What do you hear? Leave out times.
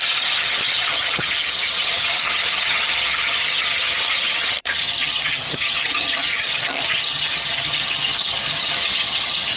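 Masala-coated crab pieces deep-frying in hot oil in an aluminium kadai: a loud, steady crackling sizzle that holds throughout.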